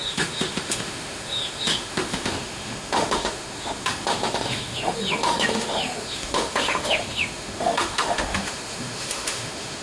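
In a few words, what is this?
knocks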